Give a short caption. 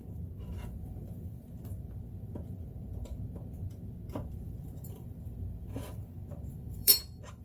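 Hard plastic and metal clicks and knocks as the hinged bottom cover on the free arm of a vintage Kenmore convertible sewing machine is handled and swung open, over a steady low hum.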